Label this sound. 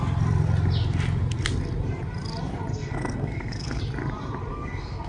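cat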